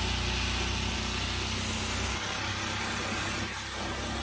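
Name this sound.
boat engine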